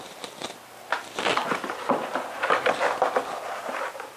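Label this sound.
cardboard box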